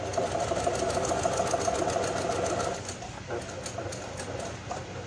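Brother PQ1500-series straight-stitch sewing machine stitching steadily through layered fabric for about three seconds, then going quieter as the stitching stops or slows.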